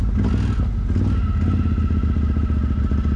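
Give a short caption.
ATV engine running close by, its engine speed rising and falling a few times as the throttle is worked.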